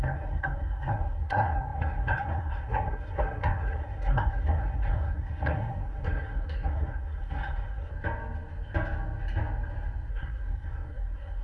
Stena Line, North Sea - up and down
metal steps on deck
26 August 2022